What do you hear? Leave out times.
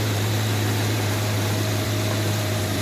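Presse Bull Genius scrap-metal baler's hydraulic power unit running steadily: an even low drone with faint whining tones above it that shift a little now and then.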